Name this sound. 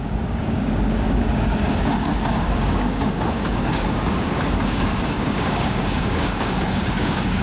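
freight train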